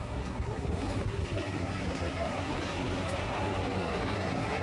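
Wind rumbling on a handheld phone microphone over street traffic, with a car's noise swelling near the end.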